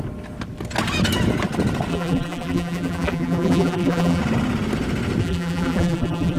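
Small outboard motor starting about half a second in, then running steadily.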